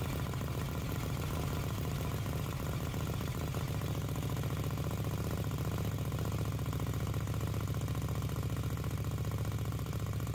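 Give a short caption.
KTM Duke motorcycle engine running through an Austin Racing V3 slip-on exhaust.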